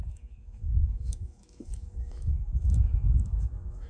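Irregular low rumble on the microphone, with a few faint clinks from the chainsaw chain as it is worked around the bar by a gloved hand.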